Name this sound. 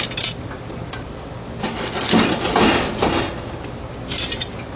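wood stove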